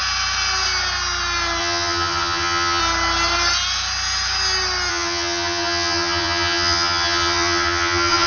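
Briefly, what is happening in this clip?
Oscillating multi-tool with a straight razor blade buzzing steadily as it slices the tread lugs off a rubber turf tire.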